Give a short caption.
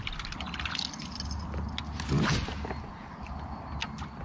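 Fishing reel cranked fast, retrieving a swimbait over the surface, with faint ticking under a steady low rumble.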